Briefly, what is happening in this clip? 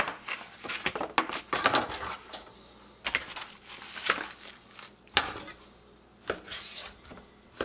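A large kitchen knife cutting a raw salmon fillet into portions on a plastic cutting board, with irregular knocks and scrapes of the blade on the board and clatter as pieces are set into a metal baking tray.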